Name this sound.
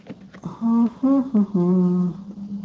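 humming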